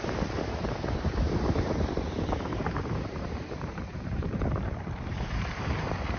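Wind buffeting a phone's microphone: a low rumble that rises and falls in gusts.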